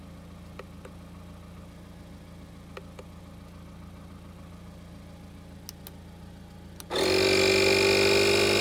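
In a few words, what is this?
tire inflator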